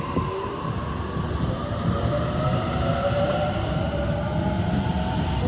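Sydney Trains double-deck electric train pulling away, its traction motors whining in several tones that climb slowly in pitch as it gathers speed. Under the whine is a steady rumble of wheels on the rails.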